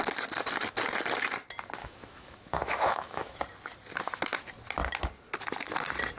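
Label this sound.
plastic wrapper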